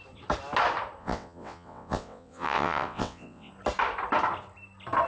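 Hammering on wooden boards: sharp, irregular knocks about one or two a second, some with a short ringing after the blow.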